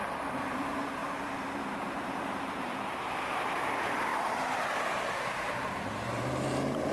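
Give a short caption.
Chevrolet Camaro Z28's V8 engine revving up and down again and again.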